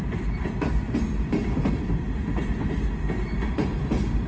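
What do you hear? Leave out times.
A long train of open-top hopper cars rolling past.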